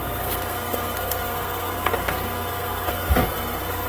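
Steady electrical mains hum, with a few faint taps and scrapes from trading cards being handled, about five scattered through.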